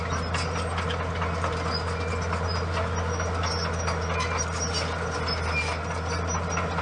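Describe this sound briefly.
Komatsu crawler bulldozer's diesel engine running steadily.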